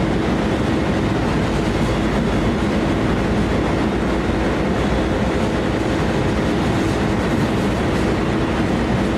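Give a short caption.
V/Line N Class diesel-electric locomotive and train running, a loud steady engine and rail noise.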